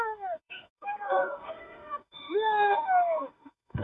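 A boy crying out in pain in long, wavering wails, three in a row with short breaks between them.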